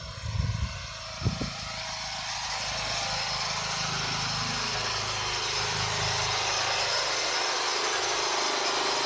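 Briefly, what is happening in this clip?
A small engine running steadily, its pitch drifting slightly up and down.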